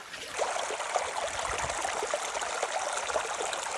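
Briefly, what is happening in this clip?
A shallow stream of water trickling and running over stones in a rocky channel.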